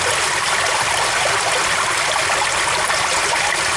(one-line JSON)
{"title": "Austin, TX, USA - Gurgling Spring & Faint Conversation", "date": "2015-08-17 07:30:00", "description": "Recorded with a Marantz PMD661 and a pair of DPA4060s.", "latitude": "30.28", "longitude": "-97.78", "altitude": "171", "timezone": "America/Chicago"}